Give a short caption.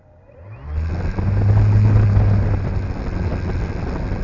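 The engine of a TopFlite Cessna Skylane radio-controlled scale model run up on the ground.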